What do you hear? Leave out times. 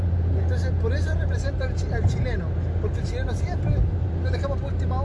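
Steady low drone of a car's engine and tyres heard from inside the cabin while driving at highway speed.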